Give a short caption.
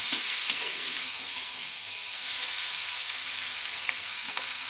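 Flat beans (shim) sizzling as they fry in a small iron karahi, with a steel spatula scraping and knocking against the pan a few times as they are stirred.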